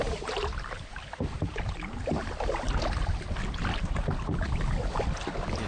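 Canoe paddling: paddles dipping and splashing and water slapping against the hull of a Pakcanoe 150 folding canoe. Sharp knocks come about once a second over a low steady rumble.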